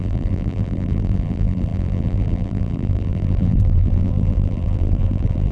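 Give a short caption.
Inside a moving car: steady low road and engine rumble as the car drives along.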